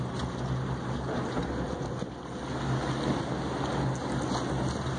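A boat's engine running with a steady low hum, under a constant rush of wind and water noise.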